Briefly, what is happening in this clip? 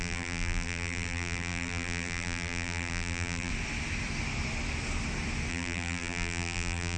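A single-decker bus arriving at a stop, its diesel engine running over steady street traffic.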